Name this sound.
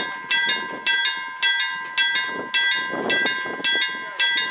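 level crossing bell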